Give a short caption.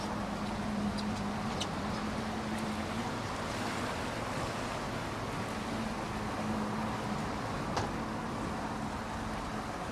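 A fishing boat's motor running steadily, a constant low hum over the rush of wind and water.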